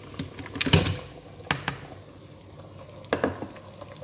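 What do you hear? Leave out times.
A metal pot of soup cooking on the hob.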